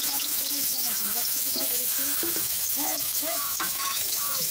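Chopped onion sizzling hard in hot oil in a steel wok, just after it is dropped into the pan: a loud, steady frying hiss.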